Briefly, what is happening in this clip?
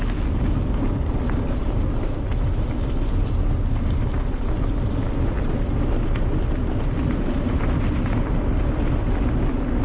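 Wind rumbling steadily on the camera's microphone while riding a bicycle along an asphalt road, with a few faint clicks.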